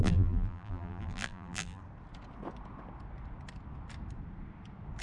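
Handling noise of an AR-15 rifle being shouldered: a dull thump at the start, then a few separate sharp clicks and knocks of the rifle's parts.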